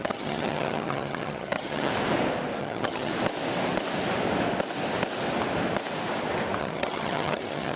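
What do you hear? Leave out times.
A long, continuous string of firecrackers going off in rapid succession.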